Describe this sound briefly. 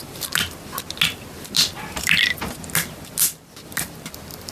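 Hands kneading and squeezing slime: a dense run of squelching and crackling.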